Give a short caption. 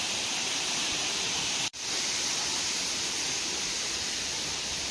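Waterfall running, a steady rushing hiss of falling water, broken by two sudden cuts.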